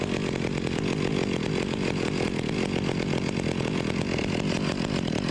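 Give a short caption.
Chainsaw running under load, cutting a notch into an oak trunk. It runs steadily for nearly the whole time.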